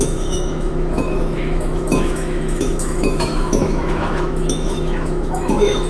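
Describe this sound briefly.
Metal forks clinking and scraping against ceramic bowls of spaghetti and meatballs: a scatter of short, sharp clinks at irregular intervals.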